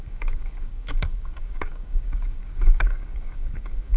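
Scattered sharp clicks and knocks over a steady low rumble: handling noise from a worn GoPro being jostled during a rope tug-of-war.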